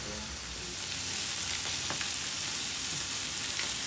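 Chicken pieces and sliced onion sizzling in hot oil in a wok, a steady hiss with a few faint clicks of a spatula against the pan.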